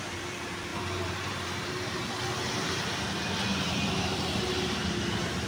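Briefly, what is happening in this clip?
Road traffic passing close by: engines of vans, trucks, cars and motorcycles running and swelling as they pass.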